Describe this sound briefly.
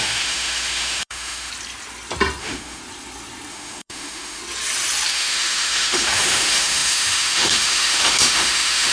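Butter and oil sizzling and bubbling in a frying pan as shell-on seafood pieces are turned in it with tongs, with scattered sharp clicks and knocks of the tongs and shells against the pan.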